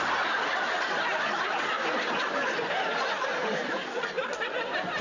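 Studio audience laughing, a dense steady wash of laughter that eases near the end.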